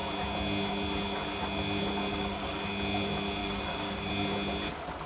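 Samsung front-loading washing machine's drum motor running with a steady hum and whine as the overloaded drum tumbles the wash, then cutting out about five seconds in. A faint click follows just after.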